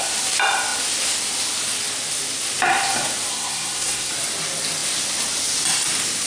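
Steady sizzle of food frying in a pan on a gas range, with several sharp clinks of a spoon against metal bowls that ring briefly, about three seconds apart.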